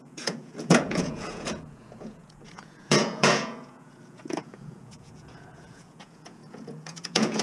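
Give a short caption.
Irregular metal clanks, knocks and rattles as a scrapped washing machine is taken apart by hand.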